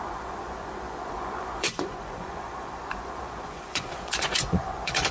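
A .22 BSA Super10 pre-charged pneumatic air rifle firing once, a single sharp crack about a second in. About two seconds later comes a run of several quieter sharp clicks and knocks.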